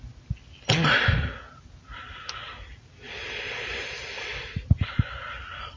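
A person breathing and sighing close to a phone's microphone: a sharp breath about half a second in, then three more breaths. A few soft knocks come near the end.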